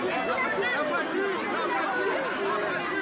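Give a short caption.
Dense crowd babble: many voices talking and calling out at once, close around the microphone, steady and loud with no single voice standing out.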